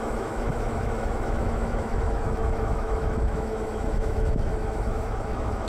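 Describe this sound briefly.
Wind rumble on the microphone and tyre noise from a motorcycle-style e-bike riding along a paved street.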